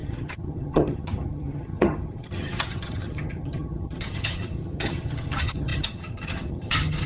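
Painted cabinet doors being handled and stood on end, knocking twice against the floor and wall, followed by scattered clicks and rustling of the canvas drop cloth.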